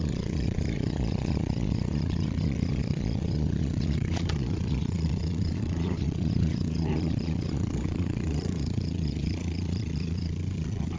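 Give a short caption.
Steady low rumble of outdoor background noise.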